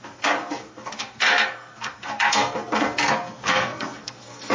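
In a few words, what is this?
impact driver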